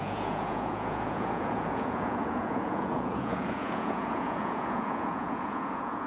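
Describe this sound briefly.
Diesel engine of a tracked excavator working under load.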